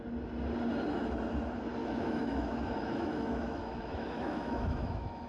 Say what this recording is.
Soundscapes > Urban
ratikka12 copy
traffic, tram, vehicle